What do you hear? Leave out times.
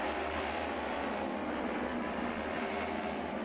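Japanese auto race motorcycles' twin-cylinder racing engines running loudly together as the bikes circle the oval track.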